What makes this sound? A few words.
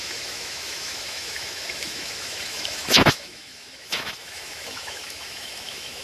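waterfall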